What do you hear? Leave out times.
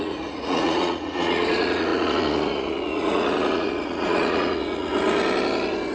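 Radio-controlled scale trucks driving, their motor sound rising and falling in pitch with the throttle.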